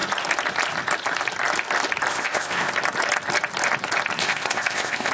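A crowd of guests applauding, dense and sustained clapping without a break.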